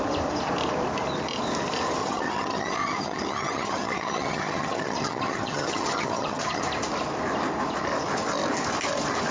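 Wading-bird rookery: a steady din of many birds calling, full of short clicks and calls, with a few sharper, louder clicks here and there.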